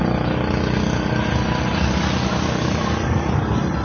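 A vehicle engine running steadily, a low even hum under a hiss.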